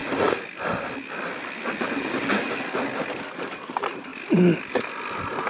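YT Izzo mountain bike rolling over slickrock: steady tyre and riding noise with frequent clicks and rattles from the bike. The rider makes a short vocal sound, like a grunt, about two-thirds of the way through.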